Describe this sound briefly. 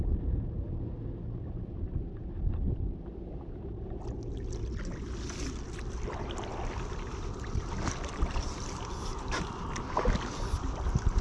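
Wind rumbling on the microphone over water splashing and dripping around a kayak as it is paddled.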